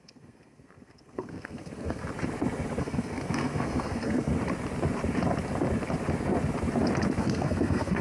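Wind buffeting the microphone, starting suddenly about one and a half seconds in and growing a little louder, with many small crackles and clicks through it.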